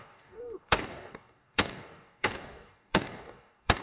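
IWI Tavor TS12 12-gauge bullpup shotgun firing semi-automatically: five shots in quick succession, a little under a second apart, each followed by a short echo that trails off.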